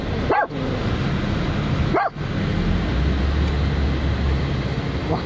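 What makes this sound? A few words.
dog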